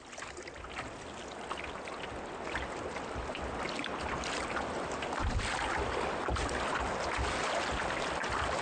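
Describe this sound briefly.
Canoe on choppy open water.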